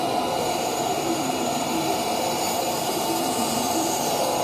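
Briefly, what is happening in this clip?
Bandsaw running steadily while a walnut board is fed through the blade, sawing it to shape: an even machine noise with a steady whine.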